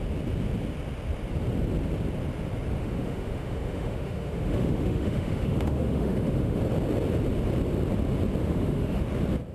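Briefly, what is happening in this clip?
Wind buffeting a pole-mounted GoPro's microphone in tandem paraglider flight.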